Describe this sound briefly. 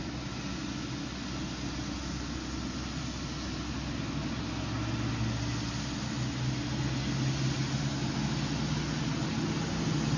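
Elgin Pelican street sweeper running as it works along the street: a steady low engine hum under a broad hiss, growing steadily louder as it approaches.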